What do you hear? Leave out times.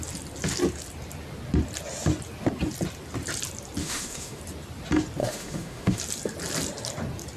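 Close-miked wet eating sounds: fingers squishing and mixing rice with fish curry on a plate, with irregular wet smacks and clicks of chewing. It opens with a drink of water from a glass.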